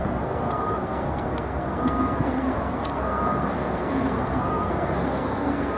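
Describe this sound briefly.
Steady rumble of a slow-moving train approaching over pointwork: a Class 67 diesel locomotive propelling coaches led by a Class 82 driving van trailer.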